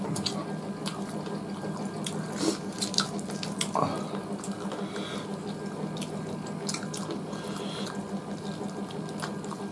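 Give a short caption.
Eating by hand: wet chewing and fingers working rice on metal plates, with occasional sharp clicks of hands or bones against the plates, over a steady low hum.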